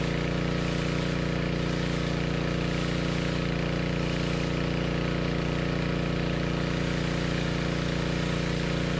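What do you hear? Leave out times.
A pressure washer's engine running steadily at constant speed, a continuous hum with a strong low drone, while water sprays from the wand onto the concrete.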